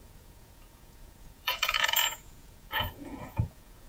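Small metal pieces clinking and rattling briefly about two seconds in, then a couple of faint clicks, as a small metal stylus tip is handled and fitted onto a hot tool; otherwise near silence.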